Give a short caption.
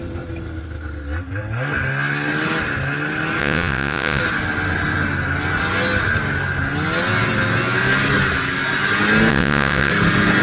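Old Ski-Doo Formula Z snowmobile's two-stroke engine running while riding.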